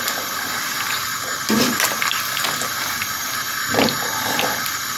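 Thick spice paste sizzling and bubbling faintly in a pot as it is fried down until the oil separates, while a silicone spatula stirs through it with scattered small clicks and scrapes.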